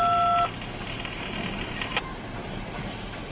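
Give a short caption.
Western Maryland 1309, a 2-6-6-2 Mallet steam locomotive, working a freight train with a continuous low sound from its running.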